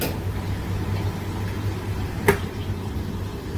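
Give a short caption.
Sliced vegetables sizzling in oil in a wok while a steel wok ladle stirs them, with a few sharp clanks of the ladle against the wok. A steady low hum runs underneath.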